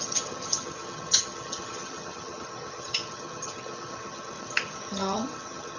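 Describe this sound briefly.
Close-miked mouth sounds of a person sucking and biting lemon wedges: scattered wet clicks and smacks.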